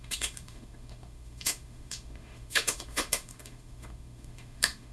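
Wet mouth smacks and sucking clicks as fingers are licked clean of sauce: a few sharp, irregularly spaced smacks picked up close to the microphone.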